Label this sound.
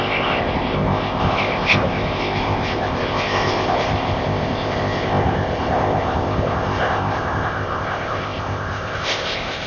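jet airliner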